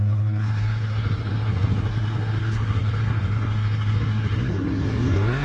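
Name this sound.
snowmobile engine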